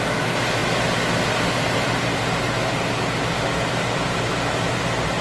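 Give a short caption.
GE over-the-range microwave running with a newly fitted magnetron: a steady hum with no buzzing, the sign that the replacement magnetron is heating normally.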